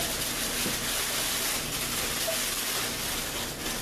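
Paper and plastic packing wrapped around dolls rustling and crinkling as it is handled and pulled out of a cardboard box. The rustle swells and fades in waves.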